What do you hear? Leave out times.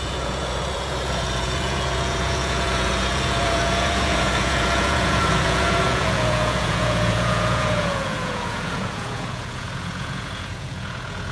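Farm tractor's diesel engine running steadily as it pulls a load of rice sacks through mud.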